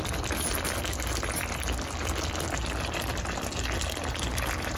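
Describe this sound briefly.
Pork afritada simmering in a pan: faint, steady bubbling and crackling of the tomato sauce.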